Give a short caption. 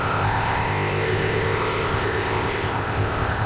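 Ligier LMP3 race car's Nissan V8, heard from inside the cockpit, pulling up through the gears with the pitch rising and dropping at each upshift.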